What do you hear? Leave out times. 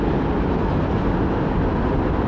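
Street traffic noise.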